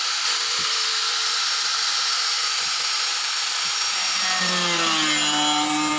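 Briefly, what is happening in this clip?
A few faint handling clicks.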